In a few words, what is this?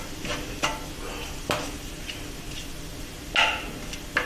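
frying spices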